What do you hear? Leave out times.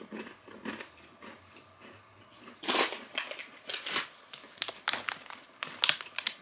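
Plastic snack packets crinkling as they are handled, in irregular crackling bursts.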